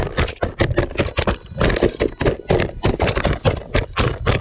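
Rapid, irregular knocking and clattering of the small hobby robot rover's plastic-box body and chassis, jolted hard as it tips over on rough ground, close to its onboard camera microphone.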